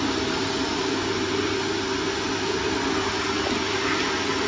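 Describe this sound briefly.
Canister vacuum cleaner running steadily, a constant hum and rush of air.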